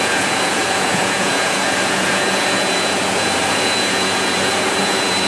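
Inline filling and lidding machine running: a steady whirring noise with a thin, steady high whine and a low hum.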